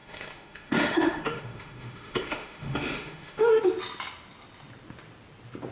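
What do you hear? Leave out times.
A small plastic packet of salt-and-lemon chili powder being handled, with scattered clicks and light rustles, along with short wordless vocal reactions from the eater.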